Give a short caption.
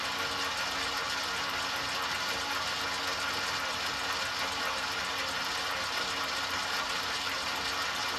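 An enMotion paper towel dispenser's motor running steadily: an even, unchanging hum with no stops or changes in pitch.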